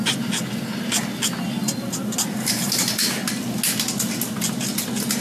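Spectrum Noir alcohol-marker nib flicking across paper in many short, quick strokes, over a faint steady hum.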